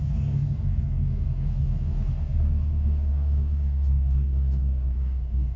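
Engine and exhaust of a 1969 Dodge Super Bee heard from inside the cabin while driving slowly, a steady deep rumble. Its note drops lower and gets slightly stronger about two and a half seconds in.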